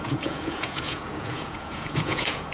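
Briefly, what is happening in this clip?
Plastic toy dolls being handled and moved about on a play mat.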